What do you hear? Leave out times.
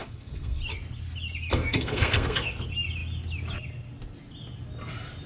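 Birds chirping and calling throughout over a steady low hum, with occasional sharp clicks and a few louder scraping bursts from hand tools working a hydraulic line fitting under a truck.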